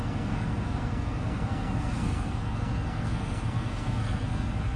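Hitachi 350 long-reach excavator's diesel engine running steadily at idle, heard from inside the cab as a low, even rumble with a faint steady hum over it.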